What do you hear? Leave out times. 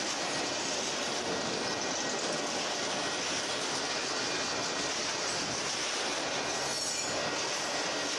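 Freight train of autorack cars rolling past: a steady, loud rumble and rattle of steel wheels on rail, with a faint thin squeal of the wheels running through it.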